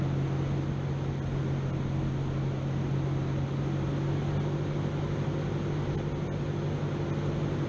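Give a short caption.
An engine running under load at a steady speed over a constant rush of noise.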